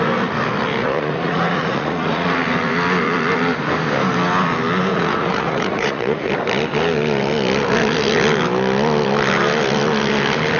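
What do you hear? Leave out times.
Several racing quad ATV engines revving hard, their pitches overlapping and rising and falling without a break as the quads accelerate and shift around the track.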